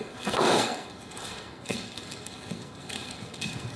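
A large raw bone-in beef steak laid down onto a foil-lined baking tray: one wet slap with a crinkle of foil about half a second in, then a few faint rustles and taps as it is pressed flat on the foil.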